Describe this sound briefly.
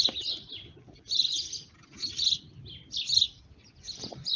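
Small songbirds chirping.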